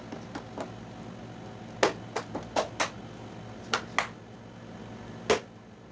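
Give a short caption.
Plastic front bezel of an LED TV snapping onto the panel as it is pressed down around the edge: a string of about a dozen short sharp clicks, irregularly spaced.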